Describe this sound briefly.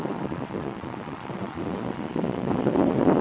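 Wind gusting across the microphone.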